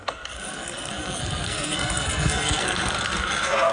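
Zip-line trolley pulleys running along a steel cable, a steady whir that grows steadily louder as the rider comes closer.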